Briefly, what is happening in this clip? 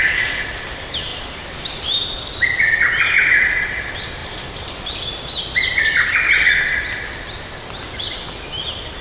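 Lesser cuckoo singing faintly.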